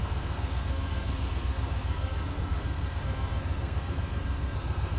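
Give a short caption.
Amtrak GE Genesis diesel locomotive idling while stopped, a steady low rumble with a faint steady hum above it.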